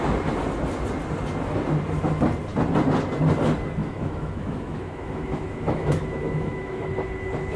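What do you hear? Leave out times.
Tokyu 8500 series electric train with Hitachi traction motors, heard from inside the car while running.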